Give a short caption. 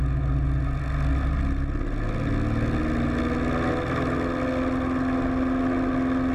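IAR 823's six-cylinder Lycoming piston engine and propeller running.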